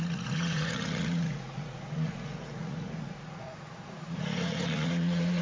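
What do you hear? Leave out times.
Ferrari 458 Italia's V8 engine running and being revved.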